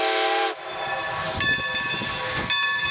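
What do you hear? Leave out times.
Steam locomotive whistle blowing the grade-crossing signal: long, long, short, long.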